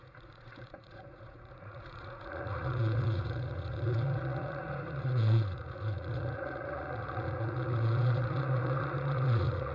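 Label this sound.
car engine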